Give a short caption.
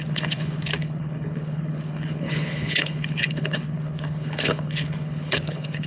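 Light clicks, rattles and scrapes of a GFCI receptacle and its wires being handled while the wires are fitted to its terminals.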